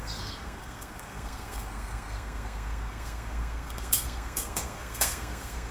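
Steady low rumble of city background noise, with a few short, sharp chirps from Eurasian tree sparrows about four to five seconds in.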